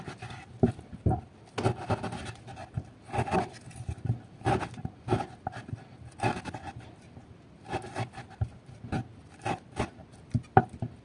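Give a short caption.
Kitchen knife slicing raw meat on a wooden cutting board, the blade knocking the board at an irregular pace.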